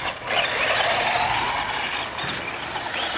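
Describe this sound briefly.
Several radio-controlled model trucks racing on dirt: their motors and gears whine, rising and falling in pitch as they speed up and slow down. Tyres scrabble on the dirt, with a few knocks from bumps.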